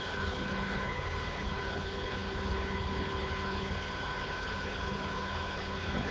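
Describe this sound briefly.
Volvo high-reach demolition excavator running steadily.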